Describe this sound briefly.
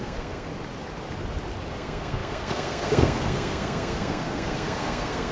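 Sea waves breaking on shore rocks: a steady surf wash that swells and ebbs.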